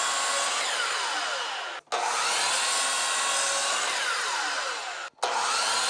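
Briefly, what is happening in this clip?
Woodworking power saw cutting poplar boards down to rough width.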